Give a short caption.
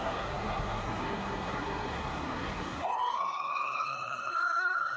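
Street traffic with a low engine rumble.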